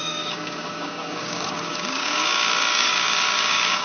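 Baby Lock Enterprise multi-needle embroidery machine running, stitching out a design on a hooped vinyl panel. A steady mechanical hum and rattle, louder from about one and a half seconds in until near the end.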